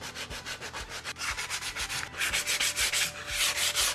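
Sheet of coarse sandpaper rubbed by hand along the rough edges of a glued block of pine boards, in quick back-and-forth strokes that grow louder about halfway through.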